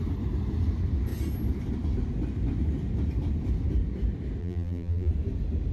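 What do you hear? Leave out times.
Freight cars rolling past close by: a steady rumble of steel wheels on rail with a light rhythmic clatter.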